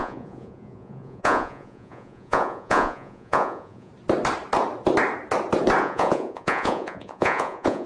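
A small group clapping a slow clap: a few single, widely spaced claps, then from about halfway through faster and overlapping, several a second, building into applause.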